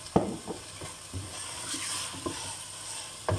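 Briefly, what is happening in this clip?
A spoon stirring and scraping minced meat in a stainless steel pot, with a soft sizzle from the mince cooking. There are several short knocks of the spoon against the pot.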